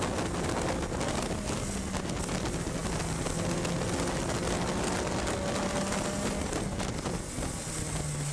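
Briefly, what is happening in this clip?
Onboard sound of a VITA race car's four-cylinder engine under racing load.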